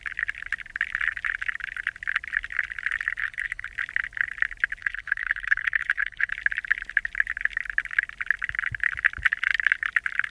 Meramec River, Sullivan, Missouri, USA - Meramec State Park Hydrophone
Hydrophone recording of Meramec River. There was a school of minnows surrounding the hydrophone.